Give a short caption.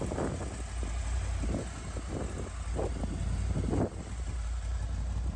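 Honda VFR800's V4 engine idling steadily.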